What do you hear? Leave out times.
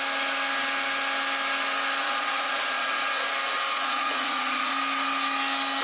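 A stick vacuum cleaner's motor running steadily, with a high whine and a humming tone.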